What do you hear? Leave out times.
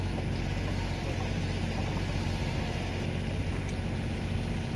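Kioti DK4510 tractor's four-cylinder diesel engine running steadily under work, with a few light knocks scattered through.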